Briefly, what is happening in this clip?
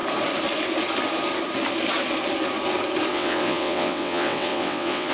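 Homemade dust collector's blower motor running steadily with a whine and hiss of rushing air, its corrugated hose sucking up wood shavings and dust from a concrete floor. Scattered sharp clicks and rattles come as bits are drawn up the hose.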